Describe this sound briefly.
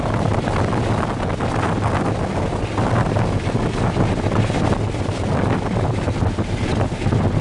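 Tornado winds and driving rain battering a moving vehicle, heard from inside the cabin as a loud, steady rush that surges in gusts, with wind buffeting the microphone.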